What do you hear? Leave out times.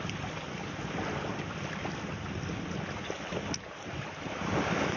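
Small waves washing and breaking around shoreline rocks, with wind on the microphone.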